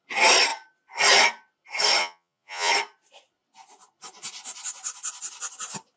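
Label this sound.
hand file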